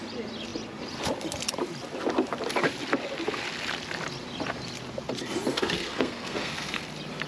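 A steady low motor hum with scattered short knocks and clatters, with faint indistinct voices in places.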